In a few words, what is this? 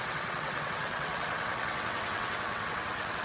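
motorcycle engine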